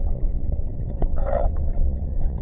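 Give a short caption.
Long-handled spade digging into wet mud, with dull thuds and squelches as it cuts and lifts the sticky mud, over a steady low rumble.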